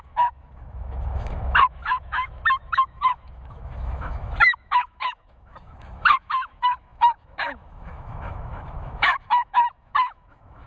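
Border terrier yapping excitedly while playing with other dogs: rapid, high-pitched yaps in quick bursts of three to eight, a burst every second or two.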